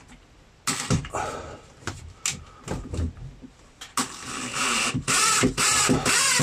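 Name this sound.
drill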